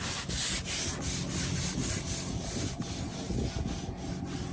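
Stiff deck brush scrubbing a boat's deck in quick repeated rasping strokes.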